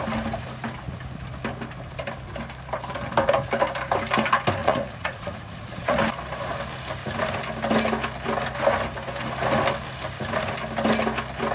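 Diesel engine of earthmoving machinery running steadily under a continuous irregular crunching and clatter of rock and gravel being moved.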